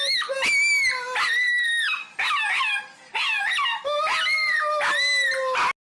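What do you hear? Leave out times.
A puppy howling.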